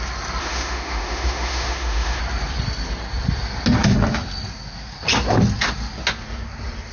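An interior door being handled, with sharp knocks and latch clicks in two clusters, a little past halfway and again about a second and a half later, over a low steady rumble.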